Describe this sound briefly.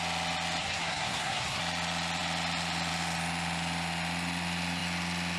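48 hp Yanmar diesel engine of a tracked post-driver machine running at a steady, unchanging speed while the machine tracks across grass on its hydraulic drive. The sound starts and cuts off abruptly.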